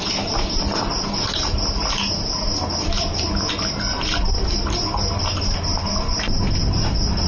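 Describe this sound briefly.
Close-up eating sounds of two people eating rice and curry by hand: frequent sharp mouth clicks and lip smacks with chewing, and fingers working rice on metal plates.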